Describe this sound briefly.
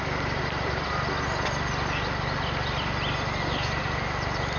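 Outdoor street ambience: birds chirping over a steady hiss and low rumble.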